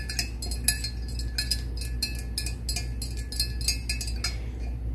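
A stir stick clinking against the inside of a glass jar while liquid is stirred: quick, light ticks about three a second, with a faint glassy ring. The ticks stop about four and a half seconds in.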